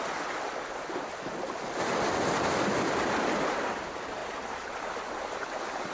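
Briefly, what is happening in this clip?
Waves washing in.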